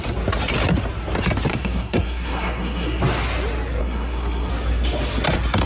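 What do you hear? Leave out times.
Ceramic dishes and boxed goods being handled and shifted in a plastic bin.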